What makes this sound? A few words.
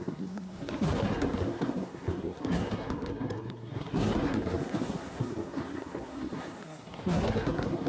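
thunderstorm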